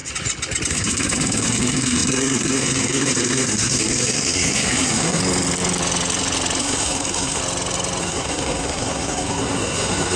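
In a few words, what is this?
lawn mower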